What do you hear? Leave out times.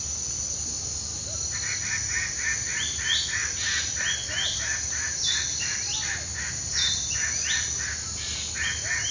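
Pine forest ambience: a continuous high-pitched insect drone, with short rising bird chirps scattered throughout.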